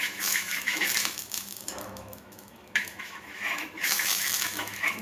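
A steel spoon scraping and spreading oil across a cast-iron dosa tawa in quick gritty strokes. The scraping eases off a little before halfway and starts again sharply just after.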